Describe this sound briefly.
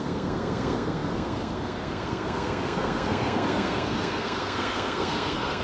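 Ocean surf washing onto the beach, with wind buffeting the microphone.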